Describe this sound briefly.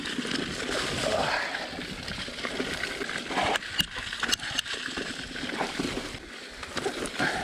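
Riding noise from an electric mountain bike on a forest trail, picked up by a GoPro: steady wind buffeting on the microphone over tyre and trail rumble.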